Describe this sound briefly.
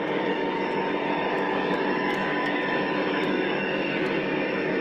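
O scale model train running along the track: a steady mix of motor whine and wheel noise.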